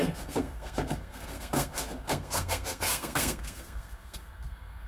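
Cardboard trading-card boxes being handled, a quick run of scrapes and taps as the box lids are slid and set down, dying away about three and a half seconds in.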